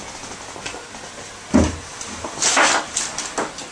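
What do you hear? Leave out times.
A dog and a kitten scuffling in play on carpet: faint rustling and pattering.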